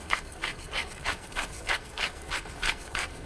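Hand pepper mill being twisted to grind peppercorns, giving a dry rasping grind in short, even strokes, about three a second.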